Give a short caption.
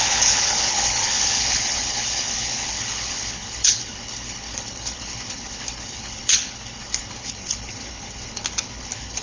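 A paper book page torn into pieces in four quick rips.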